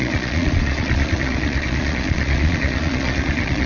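Cooking fire burning steadily with a low rumble under a large pot of rice giving off a lot of steam.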